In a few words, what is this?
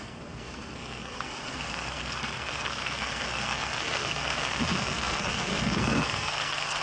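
rain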